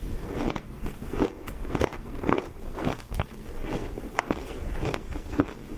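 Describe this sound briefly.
Shaved ice being bitten and chewed close to a clip-on microphone.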